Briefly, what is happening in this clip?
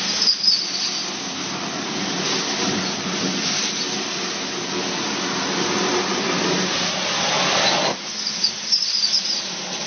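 Steady loud rush of air being drawn into a vacuum truck's suction hose and nozzle, over a constant hum, with a few brief dips in the noise.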